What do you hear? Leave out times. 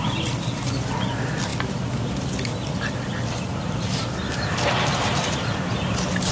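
Puppies playing and scuffling on paving and in dry leaves.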